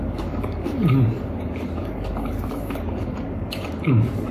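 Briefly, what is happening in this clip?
Close-up chewing and crunching of crispy-coated fried chicken: many small sharp crunches and wet mouth sounds, with three short low hums from the eater.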